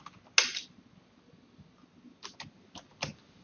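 A few separate keystrokes on a computer keyboard. There is a single click, a louder one about half a second in, then three or four quick clicks spread over the last second and a half.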